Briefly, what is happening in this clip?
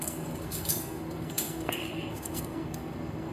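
Light metallic clicks and scrapes of a steel knife blade and a steel ruler being handled against each other.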